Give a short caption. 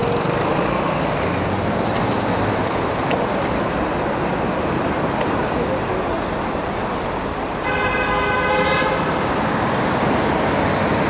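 Steady city road traffic heard from a moving bicycle: a continuous hiss of passing vehicles and wind on the microphone.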